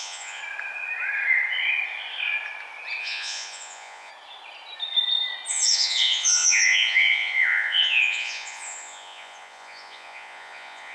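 Several songbirds singing, with overlapping whistled phrases that step and fall in pitch, over a steady background hiss. The loudest stretch is a cluster of quick falling notes from about five to eight seconds in.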